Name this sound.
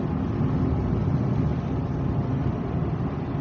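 car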